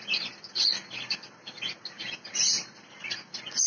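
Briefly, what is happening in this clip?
Small birds chirping: many short, high-pitched calls in quick, irregular succession.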